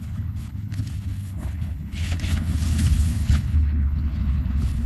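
Cardboard box flaps and crumpled brown packing paper being handled, in short bursts of rustling and scraping that come mostly in the second half, over a steady low rumble.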